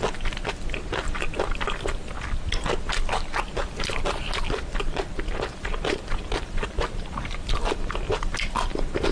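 Close-miked eating of jjajangmyeon, black bean sauce noodles: wet chewing and mouth clicks, many quick ones in irregular succession.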